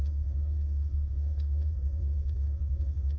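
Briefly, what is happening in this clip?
A 1970 Plymouth Duster's 440 big-block V8, heard from inside the cabin, running loud at low revs as the car rolls slowly.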